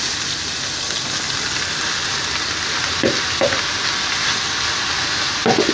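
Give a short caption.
Onion, garlic and red pepper frying with a faint steady sizzle in a frying pan.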